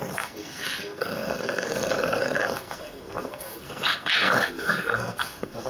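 Bulldog puppy growling in play in short bursts as it jumps at a hand, with a louder burst about four seconds in.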